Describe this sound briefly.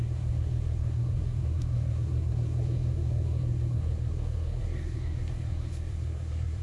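2008 BMW M6 convertible's V10 engine idling steadily while its power soft top is raised, with faint whirring and clicks from the top mechanism over the engine.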